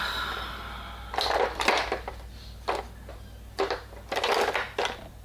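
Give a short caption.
Makeup products being rummaged through by hand: small hard cases clicking and clattering in several short bursts.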